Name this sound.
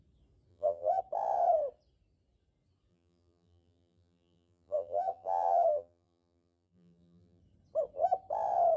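spotted dove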